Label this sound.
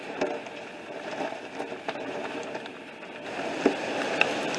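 rainstorm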